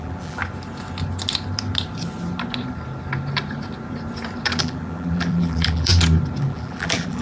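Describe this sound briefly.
Light, irregular clicks and taps of small plastic Fischertechnik construction parts being handled and snapped together as a gear tower and axle are assembled.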